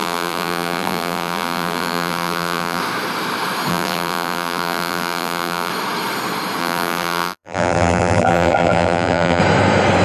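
Steady rushing hiss of a gas burner, louder after a break about two thirds of the way in, followed by three quick clinks of a metal spoon against a metal pot.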